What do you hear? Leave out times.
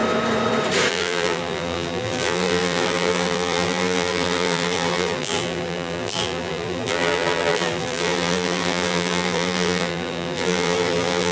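Wide-format inkjet printer running a sublimation print job.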